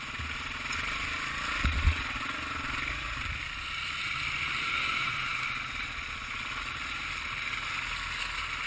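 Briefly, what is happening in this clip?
Off-road motorbike engine running under way on a dirt track, heard from a helmet-mounted camera.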